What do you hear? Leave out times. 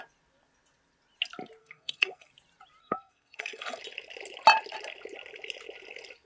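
Water pouring in three short runs, with single drops dripping in between.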